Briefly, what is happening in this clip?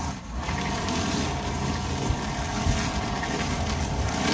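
String trimmer running steadily as it cuts through tall grass and weeds, its motor note holding fairly even.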